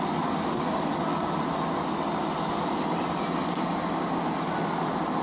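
Class 165 Networker Turbo diesel multiple unit approaching slowly along the platform, its diesel engines and wheels giving a steady running sound.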